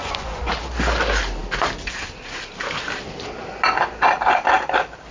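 Aluminium lid being handled on a steel milling-machine table: a few scattered clinks, then a short run of metallic clatter and scraping about three and a half seconds in.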